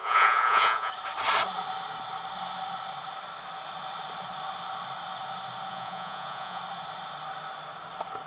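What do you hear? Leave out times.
Wind rushing over an action camera on a selfie stick in paraglider flight, a steady hiss.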